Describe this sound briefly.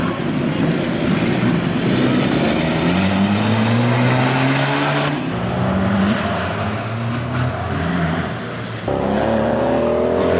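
Off-road race car engines revving hard and climbing in pitch again and again as the cars accelerate, over loud noise of tyres on loose dirt. The sound switches abruptly from one car to another a few times.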